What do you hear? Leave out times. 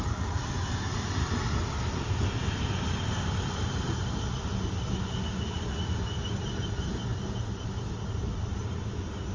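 Double-deck ETR 521 "Rock" electric regional train pulling into the platform, its low rumble of motors and wheels fading as it comes to a stop.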